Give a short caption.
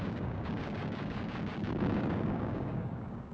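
Battle sounds: artillery explosions and gunfire in a dense, continuous din that swells and eases.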